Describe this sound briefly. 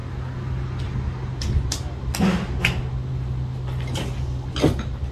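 Several knocks and clanks of boxed goods being moved around during unloading, over a steady low hum.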